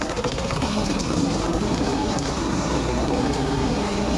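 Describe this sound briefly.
Small petrol engine of a wing mower running steadily while cutting grass.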